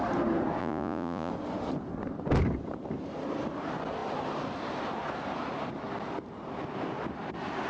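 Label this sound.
traffic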